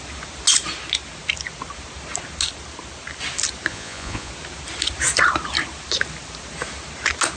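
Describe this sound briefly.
Close-miked wet mouth sounds of sucking a hard lollipop.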